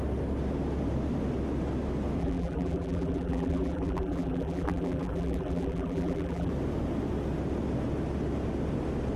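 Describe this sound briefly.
Lockheed C-130 Hercules's four turboprop engines and propellers heard from inside the aircraft in level flight: a steady low drone with a broad rush of airflow noise over it.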